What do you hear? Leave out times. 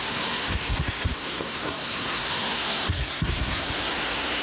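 Waterfall: a steady rush of falling and splashing water, with a few brief voices and knocks.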